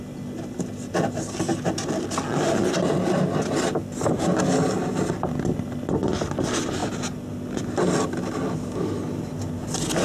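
Paper rustling as a model-kit instruction booklet is handled and its pages turned, with scattered short rustles and taps and a longer rustle near the end.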